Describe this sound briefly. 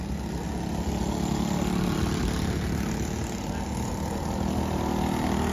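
Racing kart engines running at speed on track.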